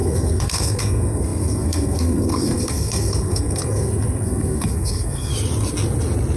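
Light clicks and taps of plastic paint cups being handled and set down, several in quick succession, over a steady low hum.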